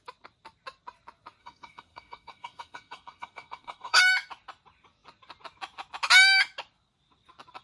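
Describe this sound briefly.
Red junglefowl rooster calling.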